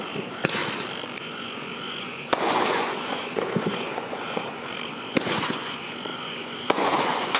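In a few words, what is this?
Roman candle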